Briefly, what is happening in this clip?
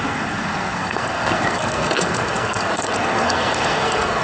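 A dog's metal chain leash jangling over steady outdoor background noise.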